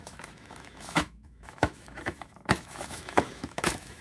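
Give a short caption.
Cardboard trading-card collection box with a clear plastic window being opened by hand: plastic crinkling and tearing.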